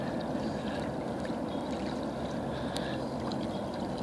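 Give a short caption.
Golden retriever swimming.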